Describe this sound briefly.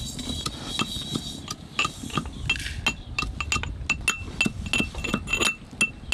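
A metal spatula scrapes and stirs whole spices dry-roasting in an aluminium wok, with many light scrapes and clinks.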